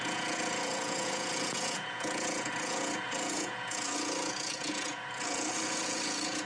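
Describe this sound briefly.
Turning gouge cutting into a large wooden blank spinning on a wood lathe: a rough scraping cut over a steady whine, broken by many brief gaps where the tool eases off.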